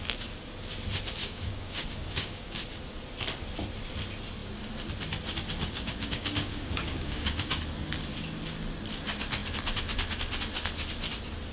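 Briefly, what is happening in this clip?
A comb scratching at a dry scalp thick with dandruff flakes.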